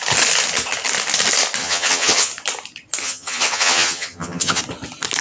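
Crinkling of a plastic-film Hot Wheels Mystery Models blind bag being handled and squeezed in the hands, with a brief lull a little past halfway.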